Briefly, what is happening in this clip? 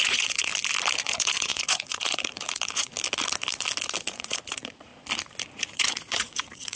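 Clear plastic snack wrapper being handled and torn open, crinkling and crackling in bursts with short pauses.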